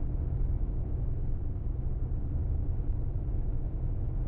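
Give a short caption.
Inside the cabin of a 2008 Scania K420EB coach travelling at steady speed: the diesel engine drones steadily under a low rumble of road and tyre noise.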